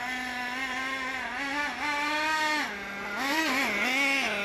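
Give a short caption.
Small nitro glow engine of a Hot Bodies Lightning GT RC car running during break-in, its pitch rising and falling with the throttle.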